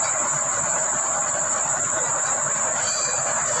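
Steady, high-pitched insect trilling that goes on without a break, over low room hiss.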